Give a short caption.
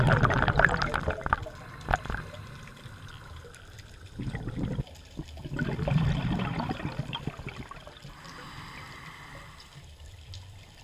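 Scuba regulator breathing heard underwater.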